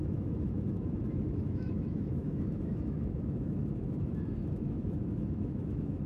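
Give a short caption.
Steady low rumble of an airliner's jet engines and its rolling on the ground, heard from inside the passenger cabin as the plane moves along the runway for takeoff.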